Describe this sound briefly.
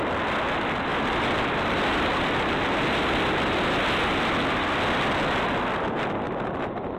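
Loud, steady rush of airflow and the motor glider's motor and propeller, picked up by the camera's microphone on the wing in flight.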